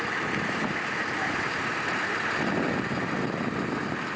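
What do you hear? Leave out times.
Engines idling steadily, an even, unchanging running noise with no revving.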